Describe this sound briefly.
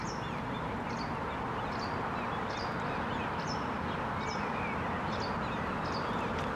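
Barnacle goose goslings peeping.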